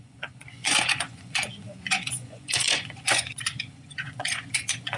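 Small hard makeup items, brushes and plastic cases, clicking and clattering as they are sorted through for a different brush. The clicks come irregularly, the loudest about a second in and again near three seconds.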